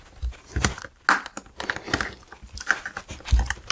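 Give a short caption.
A metal spudger prying at the seam of a plastic smartwatch case: irregular clicks, scrapes and creaks of the plastic as the blade works in.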